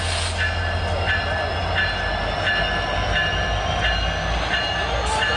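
Diesel locomotives led by an EMD SD70M-2 running slowly, a loud steady deep engine rumble. A bell rings over it at about one and a half strokes a second.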